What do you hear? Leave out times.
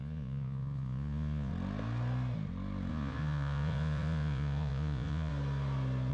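TVS Apache RTR 200's single-cylinder engine revved hard again and again, pitch rising and falling.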